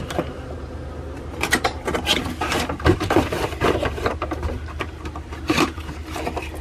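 Cardboard box of new engine filters being opened and handled: irregular rustles, taps and short scrapes of cardboard, over a low steady hum.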